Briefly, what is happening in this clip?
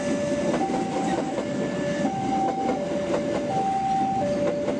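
A railway level-crossing alarm repeats a two-tone chime, alternating high and low, while the cars of a passing parcel train rumble and clack over the rails.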